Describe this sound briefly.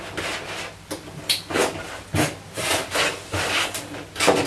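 Light handling noises from a homemade board photo booth.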